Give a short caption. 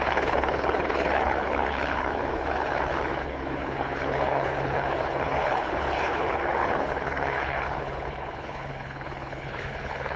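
A light helicopter hovering, its rotor and turbine running.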